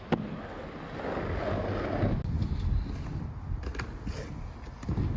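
Aggressive inline skates landing with a sharp clack, then wheels rolling over rough tarmac with wind rushing on the microphone. Near the end come a few more sharp clacks of skates striking a ramp.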